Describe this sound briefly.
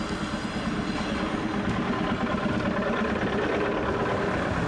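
ED2T electric multiple unit pulling away from the platform and accelerating past, its motors and running gear growing steadily louder.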